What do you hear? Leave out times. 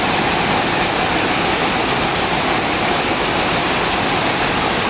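Many Picanol weaving looms running at once in a weaving hall: a loud, steady machine noise that never lets up.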